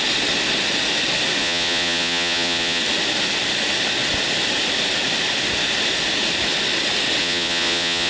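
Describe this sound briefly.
Small waterfall, with thin streams of water falling and splashing over mossy rock, making a steady rush.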